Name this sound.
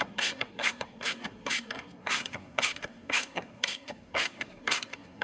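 ratchet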